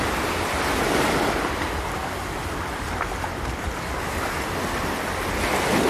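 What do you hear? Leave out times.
Small waves washing up on a sandy beach.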